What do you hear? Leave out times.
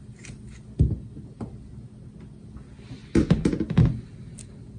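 Pruning shears cutting into the tough caudex of an Ebisu-warai (Pachypodium densiflorum).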